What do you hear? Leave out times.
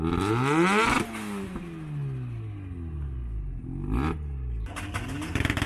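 Turbocharged Mazda RX-7 engine being revved in the open air.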